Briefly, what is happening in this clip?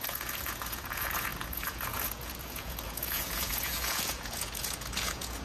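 Clear plastic packaging of a rolled diamond-painting kit crinkling and rustling as it is handled and opened, with a few sharper crackles.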